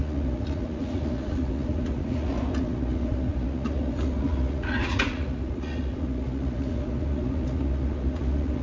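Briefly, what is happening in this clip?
Metal chopsticks and tableware clinking now and then against dishes.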